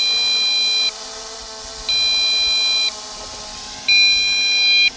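MJX Bugs 5W transmitter sounding its low-battery warning: three steady beeps of about a second each, a second apart, warning that the quadcopter's flight battery is nearly flat.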